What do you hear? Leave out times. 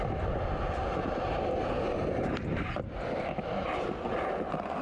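Skateboard wheels rolling steadily over smooth concrete.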